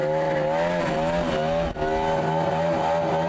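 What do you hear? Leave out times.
Vintage snowmobile's two-stroke engine running under load as it tows a couch on skis, its pitch rising and falling with the throttle.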